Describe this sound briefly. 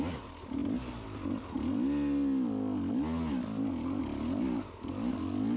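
Enduro dirt bike engine ridden on a trail, revving up and dropping back in short surges as the throttle is worked on and off.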